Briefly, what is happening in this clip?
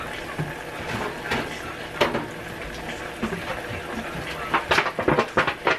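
Breaded country fried steaks frying in a skillet of oil, with pots boiling beside them on the stovetop: a steady sizzling hiss.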